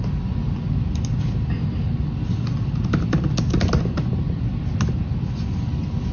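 Typing on a laptop keyboard: a quick run of key clicks in the middle, with a few scattered clicks before and after, over a steady low hum.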